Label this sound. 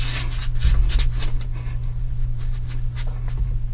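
fabric rustling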